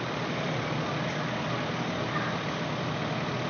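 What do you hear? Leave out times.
Fire apparatus engines running steadily, a constant drone with a wash of noise over it.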